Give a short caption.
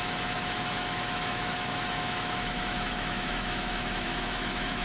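Mercedes M119 5.0 V8 idling steadily in a W201 190 on a chassis dyno, with no revving, under a steady hiss and a thin high whine.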